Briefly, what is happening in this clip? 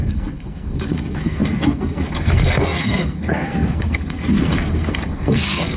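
Fishing tackle and boat handling noises while a hooked fish is played beside a small boat: scattered clicks and knocks.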